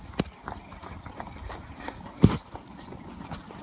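Footsteps of runners and walkers on the concrete floor of a pedestrian underpass, an irregular clatter of steps, with one louder thump about halfway through.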